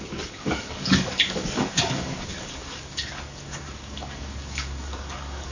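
Scattered light clicks and taps of cutlery against plates and glassware at a meal. A faint low hum comes in about halfway.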